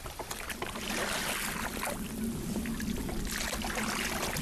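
Shallow seawater sloshing and trickling around a hand and arm reaching into a rock pool, with irregular small splashes.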